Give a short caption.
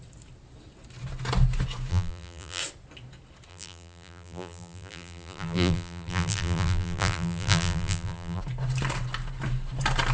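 Close-miked chewing of a mouthful of saucy loaded fries, with wet mouth clicks.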